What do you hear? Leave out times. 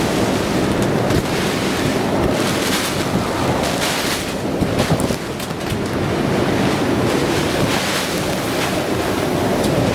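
Tropical cyclone wind and heavy rain, with the wind buffeting the microphone. The level swells and eases in gusts.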